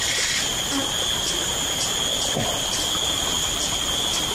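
Insects droning steadily at a high pitch, with faint pulses about twice a second. A soft tap a little past halfway.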